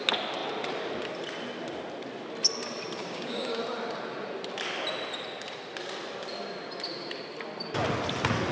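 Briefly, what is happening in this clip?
Live game sound from a basketball court in a large hall: a ball bouncing, players' voices and court noise, changing abruptly several times where clips are cut together.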